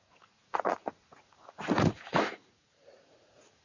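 A disc golfer's steps and throw from a concrete tee pad: a couple of short scuffs just under a second in, then a louder rush of noise around two seconds in as the disc is thrown.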